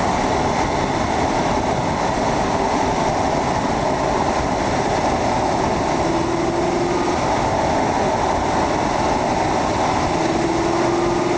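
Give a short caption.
Corvette V8 at speed, heard through heavy wind and road rush on an exterior-mounted camera. The engine note rises briefly a few times under acceleration.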